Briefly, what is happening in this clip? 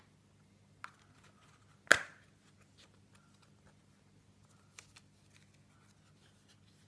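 Hands opening a small cardboard box and handling the paper and plastic bits inside.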